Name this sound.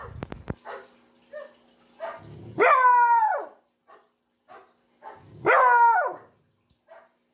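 dog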